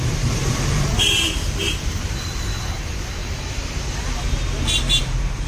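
Steady low rumble of road traffic, with background voices and two brief high-pitched sounds, about a second in and near the end.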